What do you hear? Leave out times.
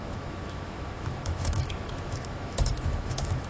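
Typing on a computer keyboard.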